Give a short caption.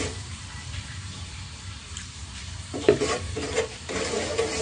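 Liquid sloshing and pouring in a large aluminium cooking pot as a curry broth is stirred with a ladle, with a few sharp knocks of the ladle against the pot.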